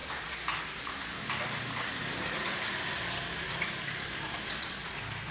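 Scattered light clicks of small parts and tools being handled, over a steady hiss.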